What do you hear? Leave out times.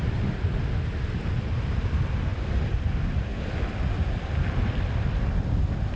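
Wind buffeting the microphone at downhill speed, over the rumble of longboard wheels rolling on asphalt.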